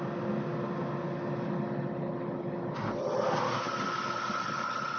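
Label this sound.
bandsaw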